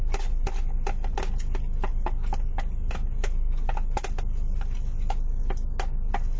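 Wooden chopsticks clicking and scraping against a plastic food container in quick, irregular taps, about three or four a second, as the last of the food is scraped out.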